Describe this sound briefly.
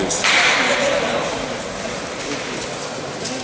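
Indistinct shouting from coaches and spectators around a full-contact bout.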